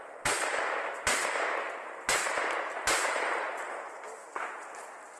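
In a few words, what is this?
shotgun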